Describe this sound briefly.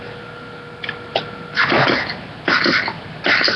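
Hands working through curly, conditioned hair, rustling and crackling in three short bursts.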